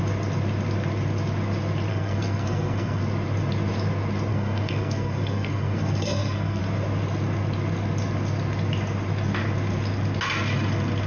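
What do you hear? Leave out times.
Gram-flour-battered green chillies (mirchi bajji) deep-frying in hot oil: a steady, even sizzle, with a few sharp clicks standing out from it and a faint low hum underneath.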